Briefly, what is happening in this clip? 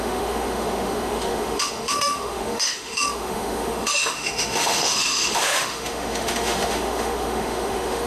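Kitchen clatter.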